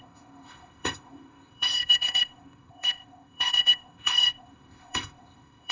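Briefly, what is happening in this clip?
Morse code side tone from a Teensy-based USB Morse keyboard adapter, keyed with a single-lever iambic paddle: groups of short and long buzzy beeps on one pitch, spelling out "bens best bent wir" letter by letter with pauses between. A few sharp clicks fall in the gaps.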